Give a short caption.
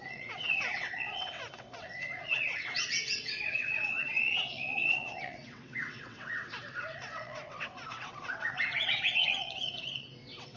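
Caged laughingthrushes (khướu) singing and calling together, a dense, unbroken run of varied whistles and chattering phrases over repeated lower notes. A female is among them, kept to set males singing.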